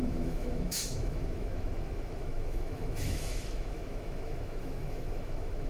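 Berlin U-Bahn A3L71 train with a steady low rumble, and two short hisses of compressed air from its air brakes: a sharp one about a second in and a longer one about three and a half seconds in.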